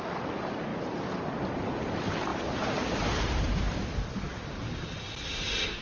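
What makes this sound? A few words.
ocean waves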